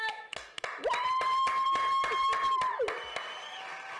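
A few hand claps in quick succession with a woman's long, high, excited cry held steady for about two seconds. It begins just as a drawn-out word ends.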